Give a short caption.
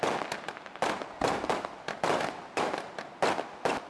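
Fireworks display.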